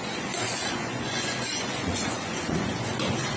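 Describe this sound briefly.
Spoons and forks clinking and scraping against plates while eating, several short light clicks scattered through, over faint room noise.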